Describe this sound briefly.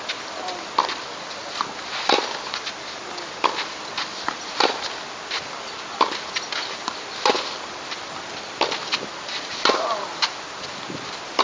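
Tennis balls struck back and forth in a practice rally.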